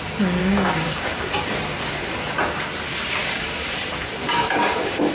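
Chopped pork sizzling as it fries in a wok on a gas stove while a metal spatula stirs and scrapes it. Sharp clacks of the spatula against the wok come now and then, loudest in a quick cluster near the end.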